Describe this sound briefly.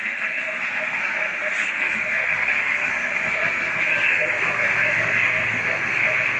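Mahindra jeep's engine running steadily while the jeep is driven out of a garage, an even, unbroken noise with no revving.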